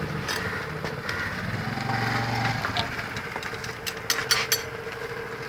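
A steady engine-like hum, with a few light clicks about three and a half to four and a half seconds in.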